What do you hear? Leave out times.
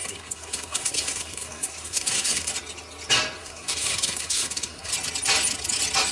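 Metalworking in a lathe shop: metal scraping and clinking over a steady low machine hum.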